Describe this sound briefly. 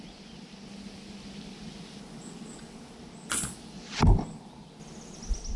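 Longbow shots.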